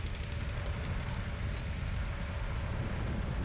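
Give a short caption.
John Deere 6215R's 6.8-litre six-cylinder diesel engine running steadily as a low rumble, with heavy wind buffeting on the microphone.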